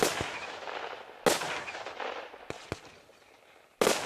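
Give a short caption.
PT559 Neon firework battery going off shot after shot.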